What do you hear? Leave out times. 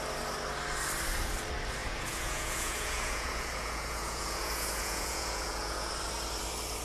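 An engine running steadily at idle, its pitch unchanging throughout.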